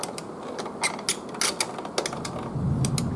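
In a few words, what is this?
printer parts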